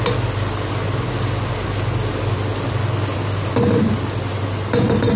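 Sliced onions frying in oil in a pot, a steady sizzle over a low hum, with a wooden spoon knocking against the pot once about four seconds in and several times quickly a second later.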